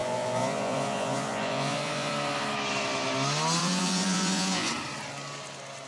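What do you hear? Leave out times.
1996 Arctic Cat Puma snowmobile's two-stroke engine idling.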